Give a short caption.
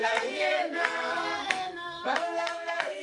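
A group of voices singing together, with steady hand clapping.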